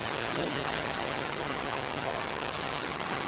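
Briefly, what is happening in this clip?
Steady rush of shallow river water flowing over rocks, with some wind noise on the microphone.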